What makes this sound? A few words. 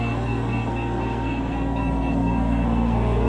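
excavator engine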